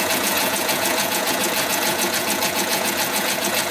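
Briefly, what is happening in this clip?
Sewing machine running a zigzag stitch around the edge of a cotton canvas circle to stop it fraying.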